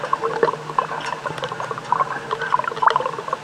Grybeliai, Lithuania, metallic bridge constructions
frozen pond and metallic bridge construction on it